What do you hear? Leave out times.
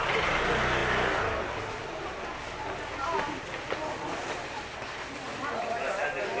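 Motor scooter riding past.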